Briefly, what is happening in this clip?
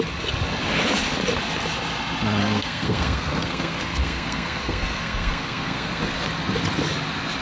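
Hands working plastic fuel-line quick-connectors on a car's in-tank fuel pump module: scattered small clicks and handling noises over a steady background hum.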